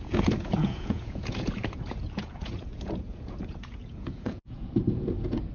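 Knocks and rustling as a caught porgy is pushed into a mesh bag on a plastic kayak, with wind on the microphone.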